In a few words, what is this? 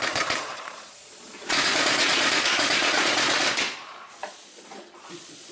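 paintball gun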